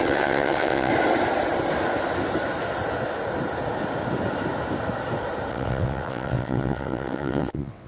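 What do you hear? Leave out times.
Freight train of open wagons behind a TRAXX electric locomotive rolling past at speed: a steady rumble and rattle of wheels on the rails.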